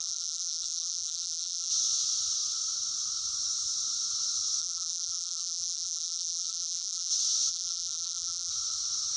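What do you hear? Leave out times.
Chorus of 17-year periodical cicadas.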